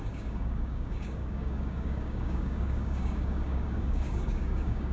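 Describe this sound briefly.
Steady low rumble of a van driving on a highway, heard from inside the cabin.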